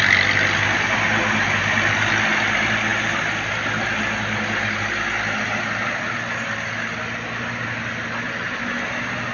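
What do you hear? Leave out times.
Diesel engine of a Case backhoe loader running under heavy load as its front bucket pushes a loaded palm-fruit truck out of deep mud.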